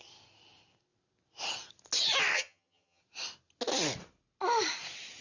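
A woman's forced sneezes, brought on by tickling inside her nostril: quick in-breaths and three sneezes, the loudest about two seconds in and the last one voiced and wavering near the end.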